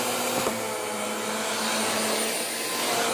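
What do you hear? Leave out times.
Hoover Elite Rewind upright vacuum cleaner running on carpet: a steady motor hum with a high whine.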